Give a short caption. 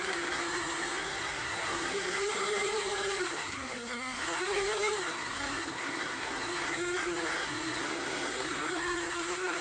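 FPV racing quadcopter's electric motors and propellers whining, heard from its onboard camera, with a steady hiss of air.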